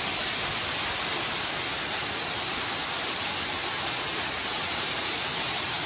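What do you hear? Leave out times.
Steady rush of water from a cascading waterfall falling over rock ledges into a pool.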